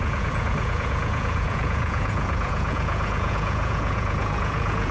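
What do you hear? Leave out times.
A heavy vehicle engine idling steadily, a low even drone.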